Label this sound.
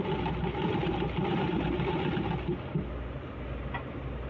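sewing machine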